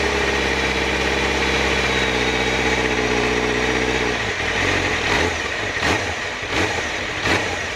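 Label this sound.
motorcycle exhaust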